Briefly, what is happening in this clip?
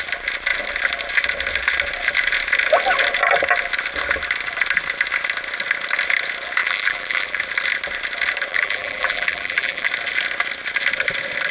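Underwater ambience picked up by a camera in its waterproof housing: a steady, dense crackle of tiny clicks.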